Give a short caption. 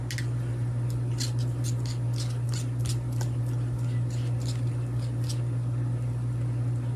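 Small scratchy scrapes and clicks of a spreading tool working torch paste across a stencil on wooden earring blanks, under a steady low hum.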